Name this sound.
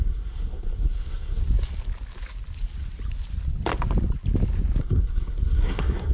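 kneading bait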